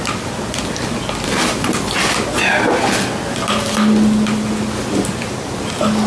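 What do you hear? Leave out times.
A metal tabla hammer makes scattered sharp knocks as it drives the wooden tuning pegs in under the straps to tighten a freshly fitted tabla head.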